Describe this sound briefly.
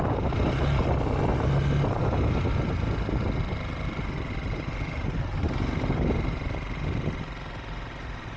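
Gatoma motorcycle's engine running as the bike pulls away and rides along a dirt road.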